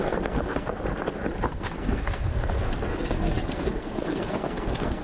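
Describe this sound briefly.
Mountain bike riding down a rough, stony trail: tyre noise over rocks and gravel with a steady low rumble, and frequent sharp rattles and knocks from the bike over the bumps.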